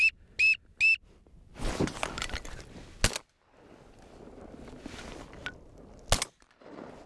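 A few short whistled peeps in the first second, then a shotgun fired at passing ducks: a loud noisy burst about two seconds in, followed by two sharp reports about three seconds apart.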